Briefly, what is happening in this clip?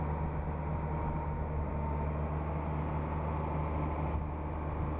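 A Case IH Magnum tractor's diesel engine runs steadily while driving a John Deere 7721 pull-type combine harvesting wheat, together with the combine's threshing machinery. The result is a steady, loud low drone.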